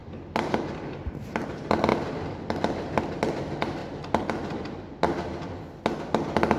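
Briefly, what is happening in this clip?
Fireworks going off: about a dozen sharp bangs and crackles at irregular intervals, sometimes two or three in quick succession, each trailing off before the next.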